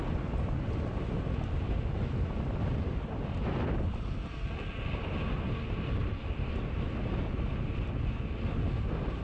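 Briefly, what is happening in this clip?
Wind buffeting the microphone of a GoPro action camera on a moving bicycle: a steady deep rushing noise throughout.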